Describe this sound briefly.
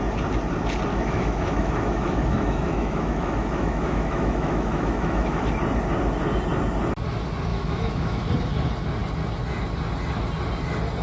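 Indian Railways WDM-3A ALCO diesel locomotive passing with its train: the diesel engine running under load together with the clatter of wheels on the rails.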